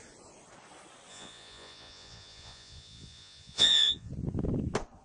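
A whistling firecracker's fuse hisses quietly on the ice. About four seconds in it goes off with a short shrill whistle and a loud crack, followed by splashing debris and a second sharp bang about a second later.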